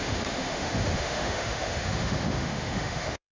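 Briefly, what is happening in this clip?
Wind buffeting the microphone over small waves washing onto a sandy beach, a steady rushing noise with low rumble.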